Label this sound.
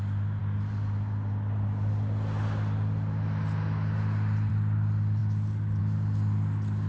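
traffic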